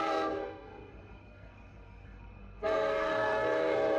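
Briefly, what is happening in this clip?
Union Pacific diesel locomotive's air horn sounding for the grade crossing: a long blast, a short one.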